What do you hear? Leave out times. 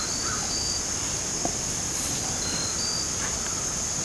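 Steady high-pitched drone of an insect chorus.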